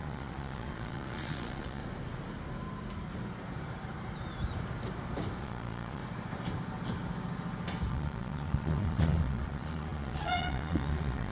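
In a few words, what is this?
fire engine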